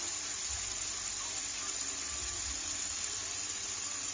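Meat and onion rings sizzling steadily in sauce in a hot pan, a constant hiss.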